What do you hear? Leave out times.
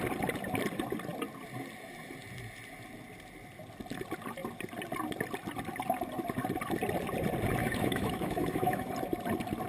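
Scuba diver breathing through a regulator underwater.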